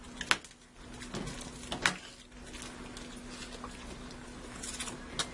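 Metal spoon stirring chicken broth in a stainless steel skillet, clinking against the pan a few times, loudest about one and a half seconds in, over a steady low hum.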